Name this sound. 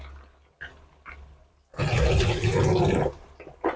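tap water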